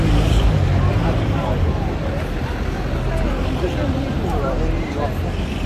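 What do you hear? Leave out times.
Street ambience of people talking amid passing road traffic.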